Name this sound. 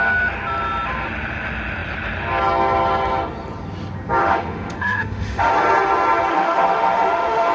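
train horn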